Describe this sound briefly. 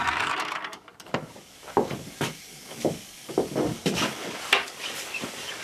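Kitchen handling sounds with no speech. First come scattered taps of a spoon against a metal baking tray.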